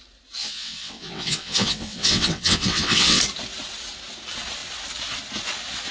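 Industrial sewing machine running in a short burst, stitching through folded fabric pleats, loudest just before it stops suddenly a little past halfway; a faint steady noise follows.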